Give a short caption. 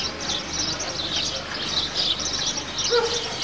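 Small birds chirping in a dense, continuous chatter.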